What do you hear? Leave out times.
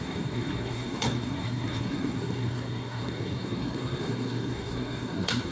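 Hot cooking oil sizzling faintly in a pot after the fried shrimp are lifted out, over a steady low hum. A few light clicks of the metal wire strainer.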